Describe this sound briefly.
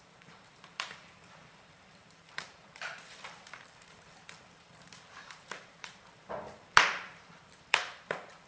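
Wood fire burning in an open fireplace.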